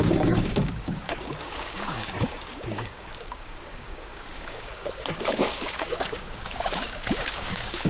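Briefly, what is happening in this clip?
A hooked fish thrashing and splashing at the surface beside a small rowboat while it is played and netted. The splashes are irregular.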